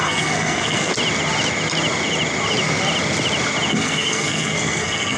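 Crickets chirping in short, regular groups about twice a second over faint room tone, with a couple of faint clicks.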